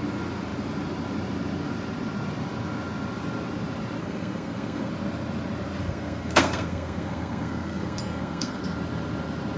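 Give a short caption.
Steady hum of a room air conditioner.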